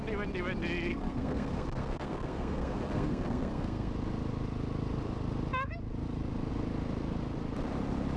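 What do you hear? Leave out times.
Husqvarna 701 supermoto's single-cylinder engine pulling along an open road, its pitch rising and falling as the rider works through the throttle and gears.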